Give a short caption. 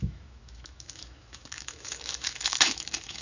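Foil wrapper of a Magic.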